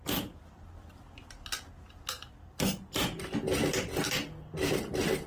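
Industrial single-needle sewing machine: a sharp click about a quarter second in, then from about three seconds in a couple of clicks and short runs of rapid stitching clatter, backstitching over a seam to lock it.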